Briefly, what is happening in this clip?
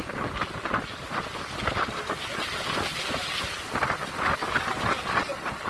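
Steady rushing wind and vehicle noise heard from inside a moving vehicle, with dense crackling on the microphone.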